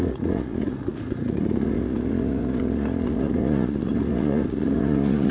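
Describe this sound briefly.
Dirt bike engine working up a rocky trail, its revs rising and falling over and over as the throttle is blipped and rolled on and off.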